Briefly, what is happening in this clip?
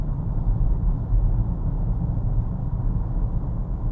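Steady low rumble of a car being driven: road and engine noise that holds level throughout, with no sharp events.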